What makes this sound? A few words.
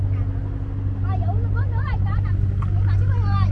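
engine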